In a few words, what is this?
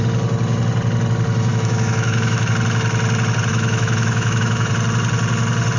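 rice thresher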